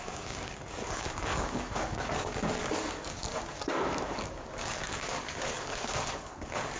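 Plastic sack crinkling and rustling as it is shaken out and handled, with scattered knocks and clatter; one sharp knock about halfway through.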